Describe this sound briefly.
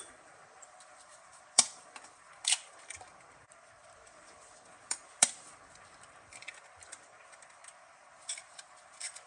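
Eggs cracked one after another with a knife.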